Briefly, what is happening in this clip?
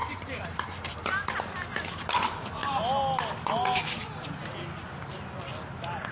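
Pickleball paddles striking plastic balls: many sharp, short pops at irregular intervals from rallies on the courts.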